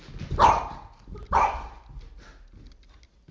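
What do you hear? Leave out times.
Boston Terrier barking at a flashlight beam.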